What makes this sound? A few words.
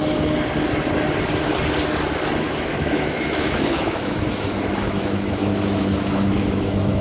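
boat engine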